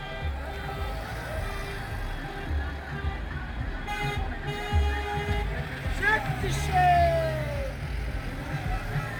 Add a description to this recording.
20200626 vers 21h passage du cortège au bord du petit lac, CILAOS